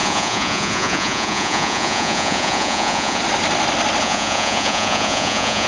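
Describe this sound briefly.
John Deere combine harvester running with a steady mechanical noise.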